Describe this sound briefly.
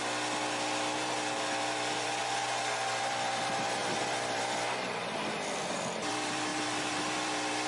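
Engine-driven Woodland Mills HM122 portable bandsaw mill running steadily as its band blade cuts lengthwise through a spruce cant, sawing 2x10 boards.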